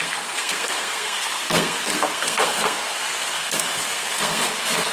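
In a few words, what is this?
car wiring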